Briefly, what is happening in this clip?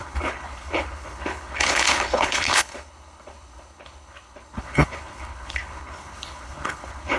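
Close-up crunching and chewing of almond Pepero, chocolate-coated biscuit sticks with almond pieces, with small scattered bite clicks.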